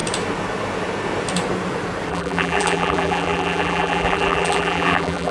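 Stepper motors of a small homemade GRBL pen plotter driving the pen carriage as it draws a square: a steady mechanical hum, with a higher whine of steady tones for a couple of seconds after about two seconds in, and a few faint ticks.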